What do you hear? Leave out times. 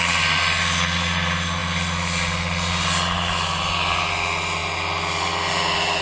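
Paramotor engine and propeller running at high power through the takeoff run and climb-out.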